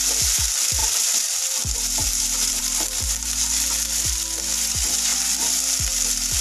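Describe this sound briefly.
Diced potato, onion and green chilli sizzling steadily in hot oil in a frying pan, with the scrape of a spatula stirring them around.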